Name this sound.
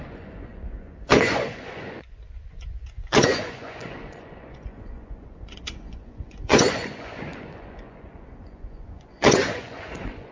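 rifle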